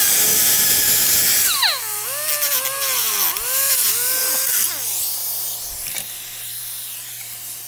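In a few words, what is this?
die grinder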